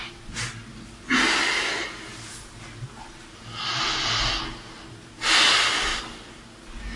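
A man breathing: three faint breaths, each under a second long, against near silence.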